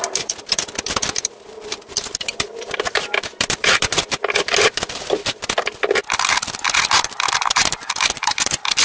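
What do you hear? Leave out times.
A metal drywall knife scraping and slapping setting-type joint compound, in quick irregular strokes, as the mud is loaded from a metal mud pan and worked into the ceiling seams.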